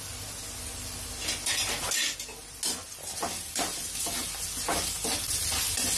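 Green chillies, curry leaves and whole spices (cumin, coriander seed, sesame, fennel) sizzling in hot oil in a metal kadhai, a tempering for chivda. From about one and a half seconds in, a spatula stirs them, scraping and clanking irregularly against the pan.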